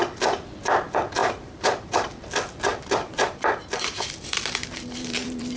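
Chef's knife chopping fresh dill and green onion on a wooden cutting board: a steady run of sharp taps, about three a second. The chopping stops about three seconds in, and a dry papery crackle follows as the skin of a yellow onion is peeled off with the knife.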